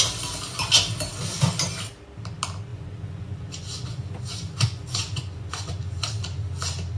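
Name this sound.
crockery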